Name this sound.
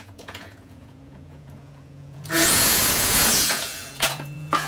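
power saw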